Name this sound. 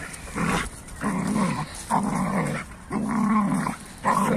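dog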